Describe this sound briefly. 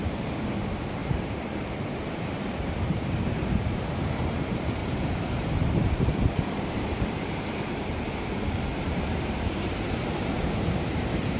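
Ocean surf breaking and washing onto a beach in a steady roar, with wind gusting on the microphone.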